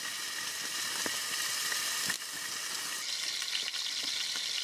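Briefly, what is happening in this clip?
Bacon and eggs frying in a steel pan over a campfire, sizzling, with a wooden spatula stirring and scraping in the pan.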